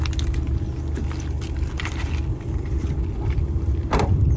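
Light knocks of gear being shifted in an SUV's boot, then the rear hatch slammed shut with one loud bang about four seconds in, over a steady low rumble.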